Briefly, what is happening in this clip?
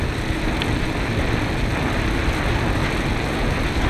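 Wind rumbling over the microphone of a camera on a moving bicycle.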